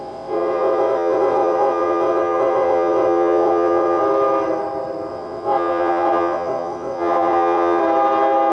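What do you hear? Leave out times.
Train air horn blowing the grade-crossing signal: the tail of one long blast.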